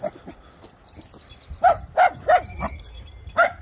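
Village dogs barking in short, separate barks: a quick run of three about two seconds in and one more near the end. They are alarm barks from a pack on guard against a stranger among them.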